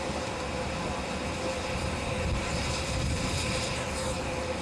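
Steady hiss and rumble from a standing Crown Metal Products 4-4-0 live-steam locomotive, with a couple of low knocks a little past halfway as its air brake hose is handled.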